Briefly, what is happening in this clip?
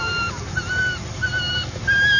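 Newborn long-tailed macaque crying: a run of about five short, even-pitched calls.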